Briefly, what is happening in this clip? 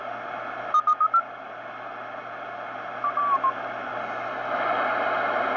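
Ten Tec Century 21 transceiver's receiver playing a weak 40-meter band: a steady hiss with short snatches of Morse code tones that come and go and shift in pitch as the dial is tuned. No power-supply hum, a sign that the new filter capacitors are doing their job.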